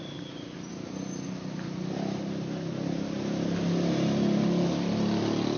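A motor vehicle engine passing close by, growing louder to a peak about four seconds in and then fading.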